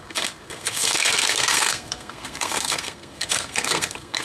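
Paper rustling and sliding as hands handle a kraft paper envelope and card stock, with one longer rustle about a second in and several short light clicks and taps.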